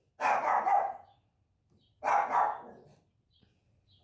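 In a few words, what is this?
dog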